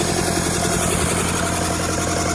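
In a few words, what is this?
diesel engine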